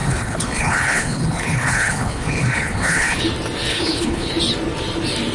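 Crows cawing repeatedly, several short caws about a second apart.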